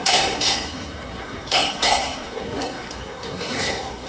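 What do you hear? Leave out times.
Metal cooking utensil clinking and scraping against a large metal wok and a ceramic plate as food is stirred and spooned out. Irregular clinks and knocks.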